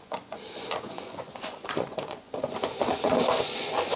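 Hard plastic clicking and scraping as the clear lens and housing of a BMW E30 instrument cluster are worked together by hand. The clicks are scattered at first and come thicker and louder in the second half as the cluster is pressed shut.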